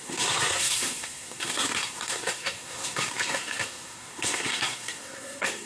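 Shovel digging into damp earth: irregular scrapes and crunches as the blade is driven in and soil is lifted, with one sharp knock near the end.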